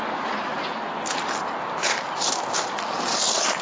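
Footsteps on gravel: a handful of short, irregular crunching steps starting about a second in, over a steady background hiss.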